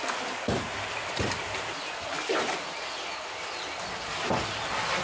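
Sharp knocks and thuds from wooden poles striking a skinned beef carcass and the concrete floor as it is levered over, four in all, the two loudest about a second in and near one and a half seconds in.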